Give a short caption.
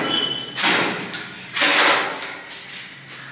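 Short-handled hoe with a metal blade chopping into and turning a pile of dry sand and cement on a concrete floor.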